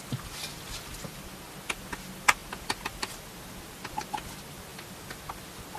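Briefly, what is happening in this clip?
Hand tools working leather.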